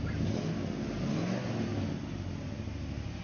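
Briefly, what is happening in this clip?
1991 Chevy pickup's 350 V8 idling steadily, revved up and back down briefly a few times.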